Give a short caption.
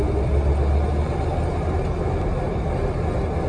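Engine and road noise of a moving vehicle heard from inside its cab: a steady low rumble.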